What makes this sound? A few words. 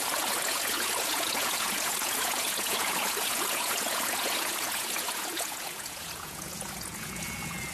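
stream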